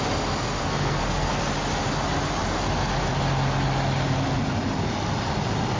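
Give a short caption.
MAN single-deck city bus engines running at a bus interchange, with a steady low engine hum.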